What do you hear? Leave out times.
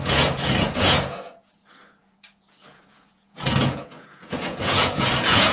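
Handsaw cutting into an oak rafter with quick back-and-forth strokes.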